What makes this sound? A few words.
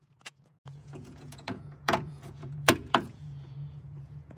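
car door parts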